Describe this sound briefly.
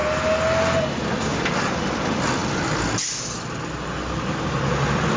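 Diesel truck engines running as trucks pull out through a gate.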